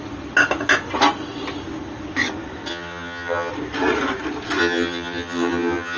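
A steel ladle clinks a few times against a metal pan, then stirs through thin, soupy sambar, the clinks near the start and the stirring from about three seconds in.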